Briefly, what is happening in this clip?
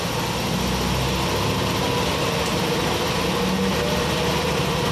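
YR-880 diesel railcar heard from inside, its engine idling while stopped at a station.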